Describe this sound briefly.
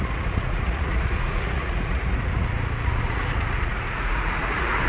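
Wind buffeting the microphone of a moving rider, over steady road noise.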